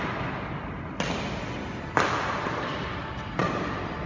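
Badminton rackets striking a shuttlecock in a rally: three sharp hits about a second apart, each ringing out in the echo of a large hall.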